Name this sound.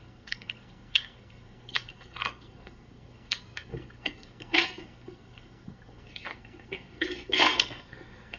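tumbler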